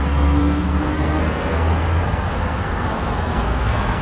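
City street traffic: a motor vehicle's engine runs close by, a low rumble that is strongest for the first two seconds and then eases, over steady road noise.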